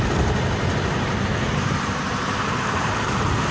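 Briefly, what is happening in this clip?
Engine and tyre noise of a moving car, heard from inside the cabin.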